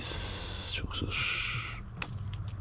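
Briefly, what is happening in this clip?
Scattered small clicks, scrapes and rustles of hands and tools working two hooks out of a fish's mouth.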